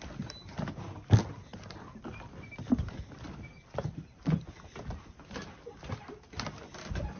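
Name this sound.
footsteps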